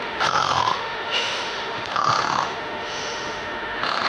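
A child making short mock snoring sounds while pretending to sleep: two brief snores, about half a second and two seconds in, with a sharp click just before the second.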